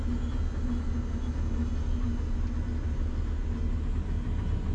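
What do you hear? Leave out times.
Nexat tracked implement carrier running while seeding: a steady low machine rumble.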